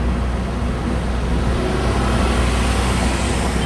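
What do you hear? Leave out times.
Road traffic noise with a steady low rumble.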